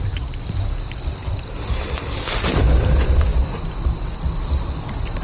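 Insects chirring steadily in two high pitches over a low rumble, with one sharp knock about two and a half seconds in.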